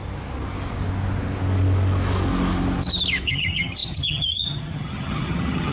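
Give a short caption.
Orange-headed thrush singing.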